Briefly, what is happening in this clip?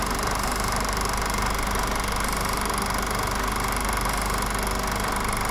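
Film projector running steadily: an even mechanical whirr and clatter with a constant hum beneath it.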